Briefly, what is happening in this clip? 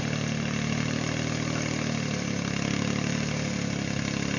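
VST Mitsubishi mini tractor's diesel engine running steadily as it drives through a field with its mounted sprayer misting.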